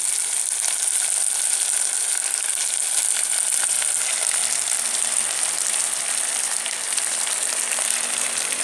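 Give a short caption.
Kangkong and sardines frying in a pan.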